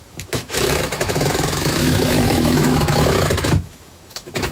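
A blade slitting the packing tape along the top seam of a cardboard box: a scratchy cutting sound of about three seconds that grows louder, then stops abruptly. A few light taps of the cardboard flaps follow.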